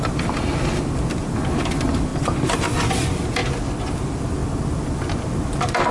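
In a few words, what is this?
plastic shell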